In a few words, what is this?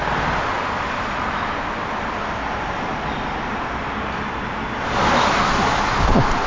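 road traffic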